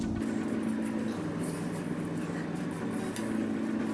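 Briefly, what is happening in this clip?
Silicone spatula scraping and folding thick banana bread batter of flour, butter and mashed banana in a mixing bowl.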